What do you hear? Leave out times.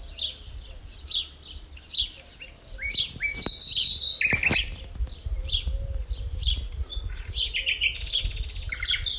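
Small birds singing and calling, a dense mix of short chirps and trills, over a faint low rumble.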